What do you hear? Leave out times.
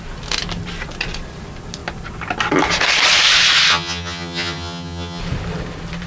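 Paper and a clear plastic sheet rustling and crinkling in irregular bursts as they are handled and folded.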